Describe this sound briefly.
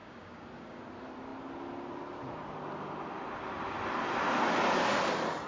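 Porsche Panamera GTS with its 4.8-litre V8 approaching and passing close by: the engine note rises in pitch as it comes on.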